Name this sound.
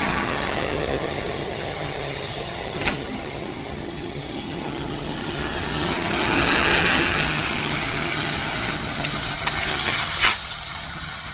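train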